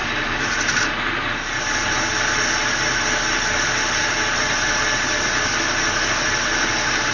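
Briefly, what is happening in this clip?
A few sharp metallic clicks as a bronze bushing is clamped in a six-jaw lathe chuck.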